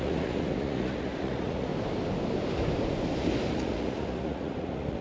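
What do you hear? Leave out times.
Ocean surf breaking and washing over a cobble beach in a steady rush, with wind buffeting the microphone.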